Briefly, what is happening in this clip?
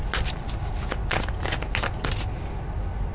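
A deck of tarot cards being shuffled by hand, heard as an irregular run of soft card slaps and clicks.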